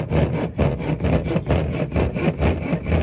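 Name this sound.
hand saw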